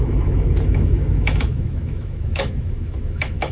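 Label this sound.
control knob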